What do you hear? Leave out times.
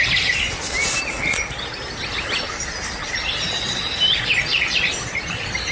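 Small songbirds chirping and singing in short, fast trills again and again, over a steady low outdoor background noise.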